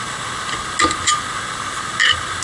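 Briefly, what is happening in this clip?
A screwdriver tip clicking and scraping against the inside of an electric motor's magnet housing: a handful of sharp, irregularly spaced metallic ticks. It is picking at metal bits stuck to the magnets, debris that rubs against the rotor and makes the motor grind.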